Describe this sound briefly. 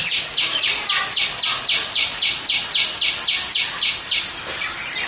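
Outdoor birds chirping irregularly.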